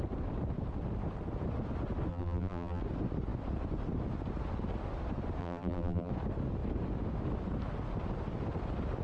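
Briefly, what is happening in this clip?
Wind buffeting the microphone on a boat at sea: a steady, heavy low rumble, with the wash of the sea beneath it.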